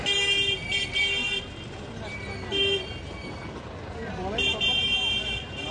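Vehicle horns honking in street traffic: a long honk near the start broken once, a short toot about three seconds in, and another long honk from about four and a half seconds on.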